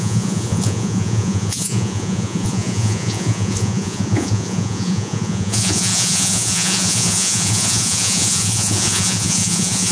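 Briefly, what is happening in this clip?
Chicken pieces sizzling in a non-stick frying pan as cream cheese is stirred in.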